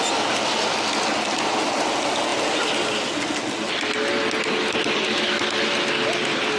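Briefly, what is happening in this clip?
G gauge model train running on outdoor garden-railroad track: a steady rolling rumble from its wheels and motor.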